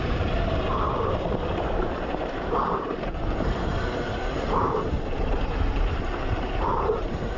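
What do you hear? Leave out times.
Talaria Sting electric dirt bike's motor whining, its pitch rising and falling with the throttle, over a steady low rumble.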